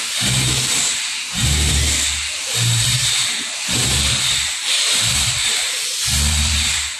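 A man breathing forcefully and rhythmically through his right nostril, the left held shut, as a yogic breathing exercise: hissing breaths about one a second.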